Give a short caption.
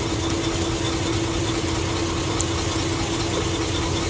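Vehicle engine idling steadily, heard from inside the cab, with an even low rumble and a steady hum.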